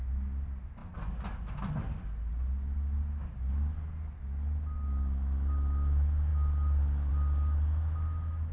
container terminal, Ljubljana - loading, vehicle at work
a specialized vehicle is moving containers from a train to a vans
(Sony PCM D50, DPA4060)